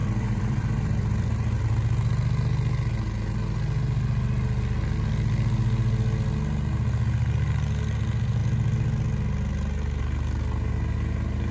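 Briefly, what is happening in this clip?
Toro GrandStand stand-on mower's engine running steadily with the blades cutting grass, its pitch shifting slightly now and then.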